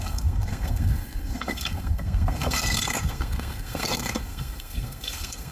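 A long-handled hoe's metal blade scraping and striking dry, stony soil in several separate strokes, the longest scrape about two and a half seconds in, over a steady low rumble.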